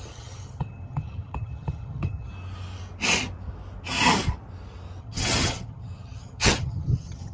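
Four short, forceful puffs of breath about a second apart: a man blowing by mouth to clear dust out of a clogged RV furnace burner. A few light clicks come before them.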